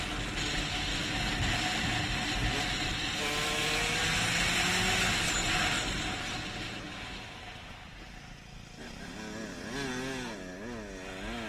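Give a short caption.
Enduro dirt bike engine heard onboard from the rider's helmet, revving hard along a dirt track with a rush of noise.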